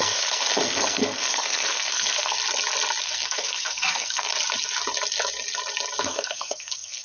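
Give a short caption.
Hot mustard-oil tadka with fried garlic sizzling as it hits a pot of wet sarson ka saag. A loud hiss full of crackles slowly dies down into separate pops.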